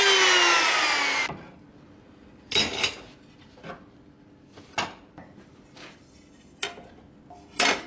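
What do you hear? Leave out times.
A router with a trimming cutter runs at full speed.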